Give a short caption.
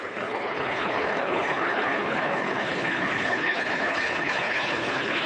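Airbus A340-600's four Rolls-Royce Trent 500 turbofans at take-off power as the airliner climbs out overhead.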